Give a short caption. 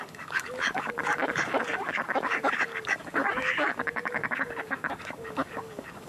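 Ducks calling in rapid runs of short quacks that come in bouts, with quieter gaps between.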